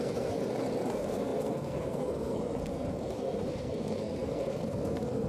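Skateboard wheels rolling steadily over an asphalt path, a continuous even road noise.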